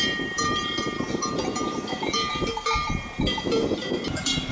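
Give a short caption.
Bells worn by grazing livestock clanking irregularly, several bells at different pitches ringing over one another.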